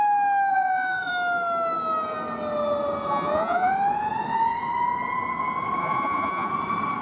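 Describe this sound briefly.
Emergency sirens of a fire engine and an ambulance running on a call: a long wail rising and falling slowly.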